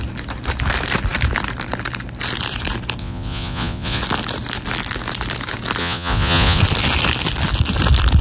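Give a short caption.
Plastic packaging crinkling and rustling as hands handle a plastic mailer bag and wrapped item.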